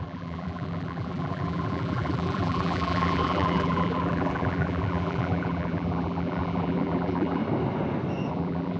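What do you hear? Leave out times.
Sawunggalih intercity passenger train, hauled by a diesel locomotive, running through a station.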